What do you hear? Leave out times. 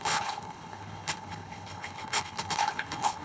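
Hand file rasping in quick back-and-forth strokes in a slot in a steel fly cutter body held in a vise, deepening the slot.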